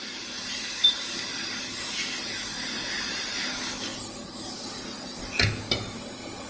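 Steady hiss of bench background noise, with a light click about a second in and two small clicks close together near the end.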